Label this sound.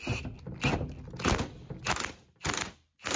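bearing puller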